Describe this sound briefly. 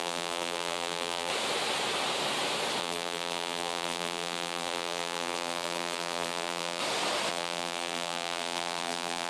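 Horsetail Falls pouring into its plunge pool: a steady, even rush of falling water.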